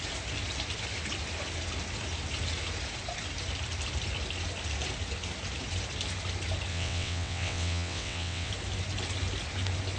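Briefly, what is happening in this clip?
Steady rain falling on broad garden leaves, an even hiss of drops with a low rumble underneath.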